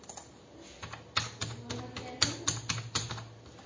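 Typing on a computer keyboard: a few keystrokes, a pause of about a second, then a quick run of keystrokes as a password is typed in.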